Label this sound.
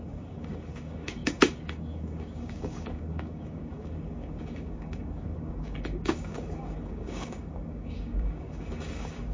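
packaging wrap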